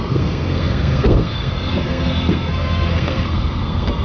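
Steady road-traffic rumble, with a single heavy thump about a second in like a car door being shut, and a lighter click a little over two seconds in.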